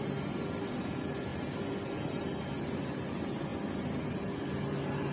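Ring rolling machine running while it rolls a red-hot forged steel ring: a loud, steady mechanical drone with a constant low hum.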